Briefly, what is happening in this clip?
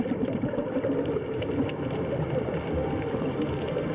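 Muffled underwater rumble and bubbling from scuba divers' exhaled air, in uneven low surges with a few faint clicks.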